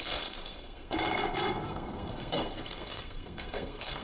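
Kitchen clatter: crockery and utensils clinking and knocking, with a few sharp clicks around a microwave. A brief tone-like sound about a second in is the loudest part.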